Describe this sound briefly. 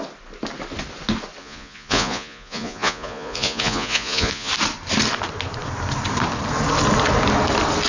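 Packaging being unwrapped by hand: a plastic bag crinkling and paper packing tearing.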